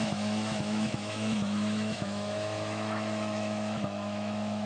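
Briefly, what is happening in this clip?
Honda's 1.85-litre 16-valve engine held at high revs in a burnout, the spinning tyres squealing on the asphalt.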